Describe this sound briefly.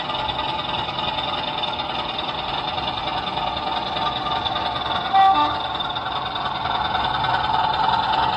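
Diesel engine sound from the sound decoder of an OO gauge model BR diesel locomotive, running steadily and thin with little bass.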